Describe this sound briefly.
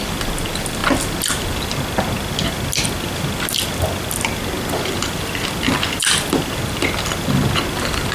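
Someone eating a meal.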